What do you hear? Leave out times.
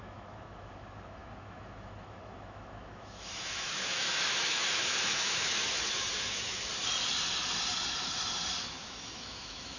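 GWR 57xx pannier tank locomotive venting steam: a loud hiss that sets in after a quiet start and comes in several surges.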